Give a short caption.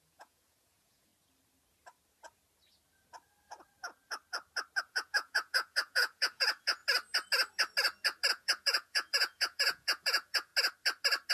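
Lal keklik (chukar partridge) calling. A few scattered notes come first.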